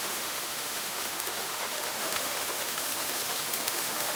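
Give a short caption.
Hard rain falling steadily on leaves and lawn.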